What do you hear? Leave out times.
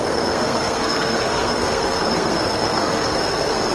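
Steady motor and propeller drone with wind rush, heard from the onboard camera of an FPV radio-controlled model aircraft in flight, with a thin high whine held over it.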